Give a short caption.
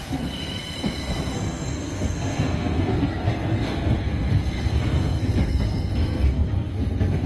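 Class 66 diesel freight locomotive passing at low speed with a train of tank wagons: engine running under a heavy rumble of wagon wheels on the rails.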